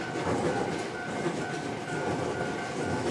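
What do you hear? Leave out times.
Japanese level-crossing alarm ringing in a steady repeating pattern.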